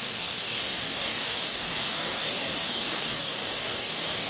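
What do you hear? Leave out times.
Steady hiss of escaping steam from the A1 Pacific steam locomotive Tornado as it drifts slowly into the station, holding an even level throughout.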